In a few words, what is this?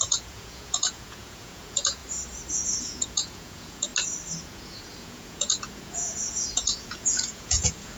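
computer mouse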